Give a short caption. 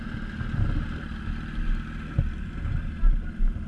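Motorcycle engine running under a loud, uneven low rumble of wind and handling noise on a helmet-mounted camera microphone, with a few sharp knocks.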